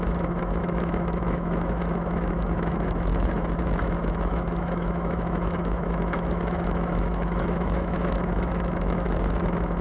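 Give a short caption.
Steady wind rush over a bicycle-mounted camera's microphone while riding, mixed with tyre noise on wet asphalt. A steady low hum runs underneath.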